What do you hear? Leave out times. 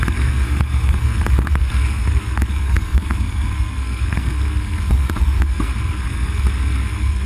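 Heavy wind rumble on the microphone and tyre noise from a Honda Civic Type R (EK9) driving down a concrete mountain road, steady and loud, with short bumps scattered through it.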